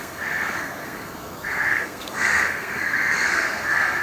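Crows cawing repeatedly and faintly, a run of short harsh calls about every half second to a second.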